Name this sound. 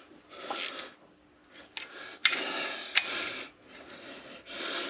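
ratchet wrench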